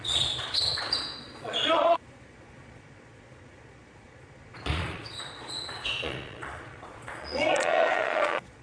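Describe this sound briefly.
Table tennis rallies: a plastic ball pinging sharply off rubber bats and the table.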